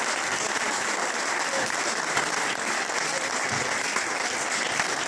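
A roomful of people applauding steadily, with a few voices mixed in.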